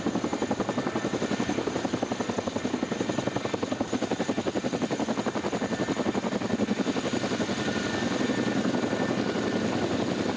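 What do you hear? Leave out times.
CH-47 Chinook's tandem rotors and twin turboshaft engines running on the ground: a steady rapid blade chop with a thin high turbine whine.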